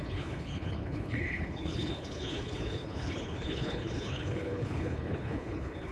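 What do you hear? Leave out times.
Small birds chirping: short high calls now and then, some in quick runs of several notes, over a steady low background rumble.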